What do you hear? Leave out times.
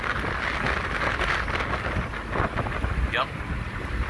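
Steady road and wind noise inside a moving car's cab: an even hiss over a low engine and tyre rumble.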